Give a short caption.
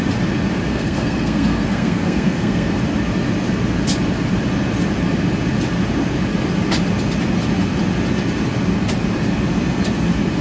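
Steady cabin noise of an Airbus A380 in cruise flight: an even, low rush of engine and airflow noise that holds the same level throughout.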